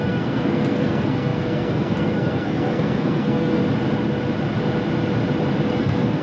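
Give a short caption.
Airliner cabin noise during the descent on approach: the steady rush of the jet engines and airflow heard from a window seat, with a few steady whining tones on top.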